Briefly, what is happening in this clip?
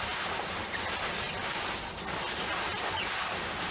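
Stiff taffeta overskirt rustling and swishing as it is wrapped around the hips and pulled into place, with several louder swishes among the steady rustle.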